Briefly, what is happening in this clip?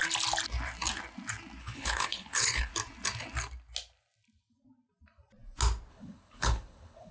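Wire whisk beating cream in a glass bowl.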